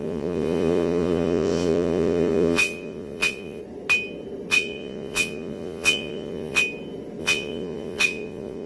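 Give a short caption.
Hand hammer striking hot spring steel held in tongs on an anvil, each blow giving a short metallic ring.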